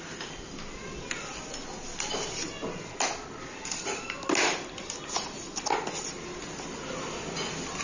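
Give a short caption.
Hands handling a smartphone and its cardboard box and inner tray: scattered light taps, clicks and rustles.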